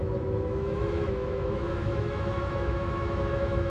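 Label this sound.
steam whistle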